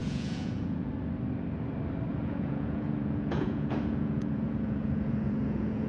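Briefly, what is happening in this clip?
Helsinki metro train pulling out of the station.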